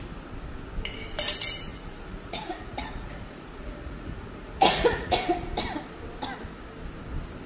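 A woman coughing: one harsh cough about half a second in and a couple of lighter ones, then a run of four or five coughs about four and a half seconds in.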